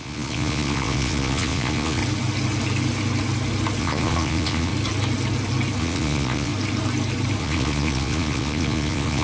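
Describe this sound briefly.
Small spice-coated fish shallow-frying in a pan of bubbling oil.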